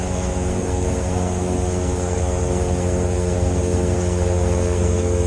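Steady electric hum of a boat's trolling motor pushing it slowly along the bank, one even tone that does not change.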